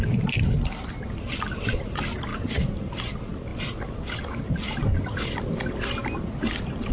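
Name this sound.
fishing reel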